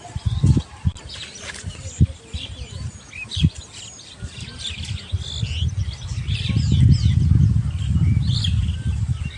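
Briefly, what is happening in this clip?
Small birds chirping repeatedly, in many short high calls.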